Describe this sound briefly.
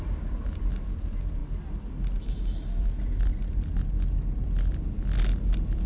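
An old car being driven, heard from inside the cabin: a steady low rumble of engine and road noise.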